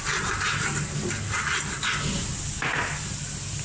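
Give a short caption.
Hand grinder mill twisted over a cooking pot.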